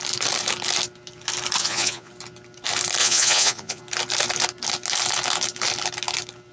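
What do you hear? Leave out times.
Clear cellophane snack packets crinkling as they are handled, cut open and emptied.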